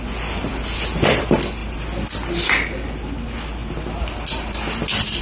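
A folding stove pipe being handled and opened by hand: a handful of short scrapes and rustles with quiet between them.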